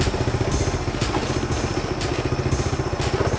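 Small motorcycle engine running at low speed, a rapid, steady pulsing.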